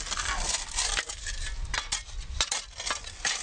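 Steel shovel digging into gravelly beach sand among cobbles: repeated, irregular crunching and scraping strokes as the blade is driven in and worked.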